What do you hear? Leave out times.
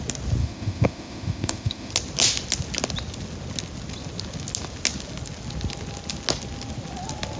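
Campfire wood crackling with irregular sharp pops and snaps.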